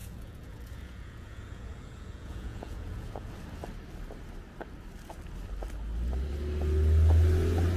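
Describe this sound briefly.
A car passes close by.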